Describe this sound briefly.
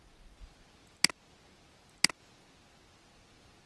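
Three single computer mouse clicks.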